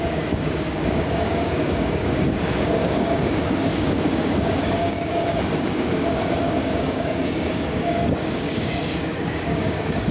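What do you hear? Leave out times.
Steel wheels of autorack freight cars rolling past on the rails, a steady rumble and clatter.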